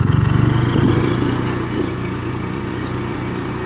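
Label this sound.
vehicle engine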